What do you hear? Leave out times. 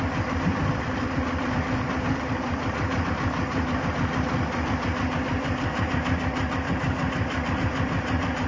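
2001 Yamaha 225 HP OX66 Saltwater Series II two-stroke V6 outboard running steadily at idle in a test tub of fresh water. Its cooling system has just been vinegar-flushed and its water pump replaced, and it is being run to see whether the overheat condition is cured.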